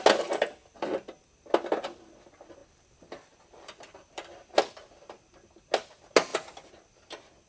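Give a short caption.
Vise grips (locking pliers) being set and clamped on a sheet-steel patch panel and trunk lid: irregular metallic clicks and clinks of the pliers and tools against the steel, a few of them louder and briefly ringing.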